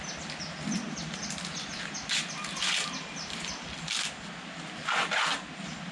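Ears of fresh green corn being husked by hand: about six short, crisp tearing rips as the husks are pulled away, the loudest a quick pair near the end.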